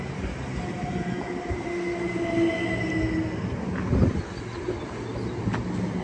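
A pair of coupled Class 387 electric multiple units pulling into the platform: a rumble with a steady squeal, growing slowly louder, and a single knock about four seconds in.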